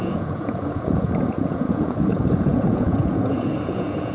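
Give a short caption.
Scuba diver breathing through a regulator underwater.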